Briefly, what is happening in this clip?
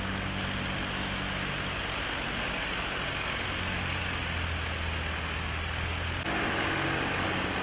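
Street traffic in floodwater: car engines running and idling under a steady hiss of rushing water. The mix changes abruptly a few times as the shots change.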